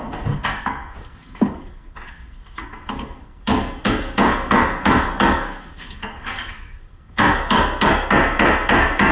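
Hammer tapping a new hub bearing assembly into the steering knuckle to work its bolt heads past the knuckle's lip. A few light taps come first, then steady strikes about three a second. After a short pause the strikes resume a little past two-thirds of the way in, with a steady noise underneath.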